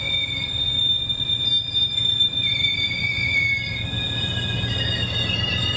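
Passenger cars rolling past, among them a Milwaukee Road car and a stainless-steel Burlington dome car, their steel wheels squealing in several steady high tones over a low rumble of wheels on rail.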